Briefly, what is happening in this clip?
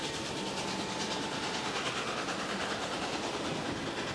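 Steam excursion train's tender and passenger cars rolling past at close range, a steady clickety-clack of wheels over rail joints.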